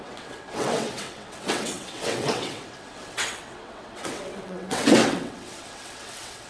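Cardboard box and plastic wrapping being handled as a brush cutter's long drive shaft is unpacked: a series of short scrapes and rustles about once a second, the loudest about four and a half seconds in.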